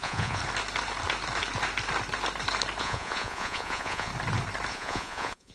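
An audience applauding steadily, a dense patter of many hands clapping; the sound cuts off abruptly near the end.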